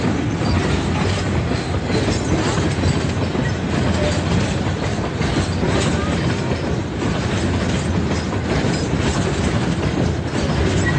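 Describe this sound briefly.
Long freight train of BTO oil tank wagons rolling past, a steady rumble of wagons with many wheel clicks over the rail joints.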